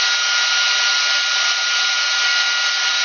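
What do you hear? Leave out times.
Shopsmith thickness planer running and planing white oak boards: a steady high motor whine over the hiss of the cutterhead.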